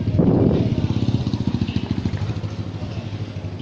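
A motor vehicle with a rapidly pulsing engine, like a motorcycle or scooter, passing close by. It is loudest about half a second in and fades gradually after that.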